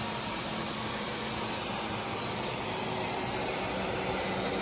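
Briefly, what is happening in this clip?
Steady running noise of a Becker VTLF 250 dry rotary-vane vacuum pump supplying the CNC router's vacuum table.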